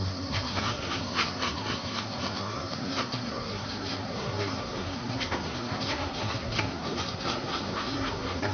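Outdoor swamp ambience: many short bird calls and clicks in quick succession over a steady low hum.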